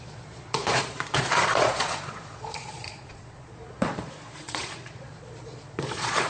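Loose potting mix being scooped and packed into a pot while backfilling around the roots: rustling, crunching handfuls in three bursts, about a second in, around four seconds in, and near the end.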